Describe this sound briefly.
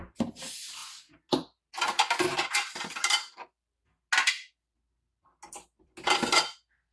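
Kitchen items being handled and set down on a countertop: a ceramic plate, a knife and a plastic tub of ingredients, a string of separate clatters, clinks and rustles with short silences between them.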